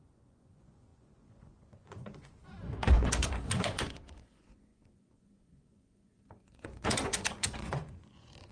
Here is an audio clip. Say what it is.
plastic window open/close
Window of my apartment being closed/open.
Recorder with Sennheiser MKH 8060 and Zoom F4.
Mono
close, open, window